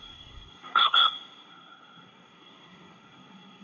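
Two short toots of a steam whistle on Steam Motor Coach No 1, about one seconds in, one right after the other.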